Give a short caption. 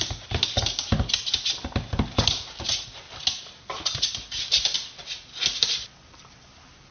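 A corgi's claws clicking and tapping quickly on a hardwood floor as it dances excitedly around its food bowl waiting for supper, in bursts of rapid patter broken by short pauses.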